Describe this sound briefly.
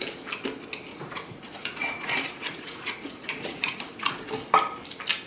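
Eating sounds: wet chewing and lip smacks with scattered clicks of a fork against plates, a couple of them sharper.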